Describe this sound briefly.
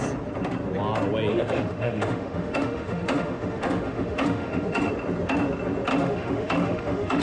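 Economy hit-and-miss stationary gas engine running, its flywheels turning: a fast, steady clicking of the valve gear and governor.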